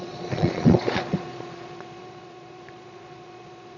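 Rustling of clothing and a few light knocks as a hunter shifts and raises his rifle in a tree stand, clustered in the first second and a half. After that only a faint, steady electrical hum remains.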